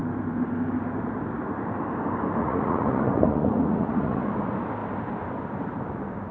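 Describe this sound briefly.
A vehicle passing.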